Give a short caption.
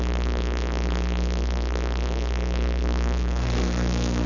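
Small engine of a radio-controlled car idling steadily while the car stands still, very loud on its onboard microphone.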